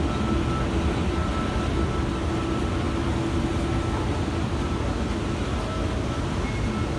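Escalator running: a steady low mechanical rumble with a faint, thin steady whine above it.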